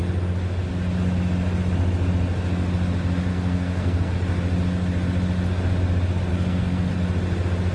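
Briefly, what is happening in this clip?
Jabiru J170 light aircraft's four-cylinder Jabiru 2200 engine and propeller running steadily in flight, a loud even drone heard from inside the cabin.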